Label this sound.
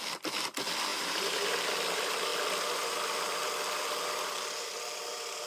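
food processor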